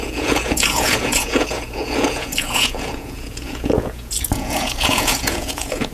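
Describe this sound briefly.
Biting and chewing chunks of fluffy humidifier frost: dense, irregular crunching with many small crackles.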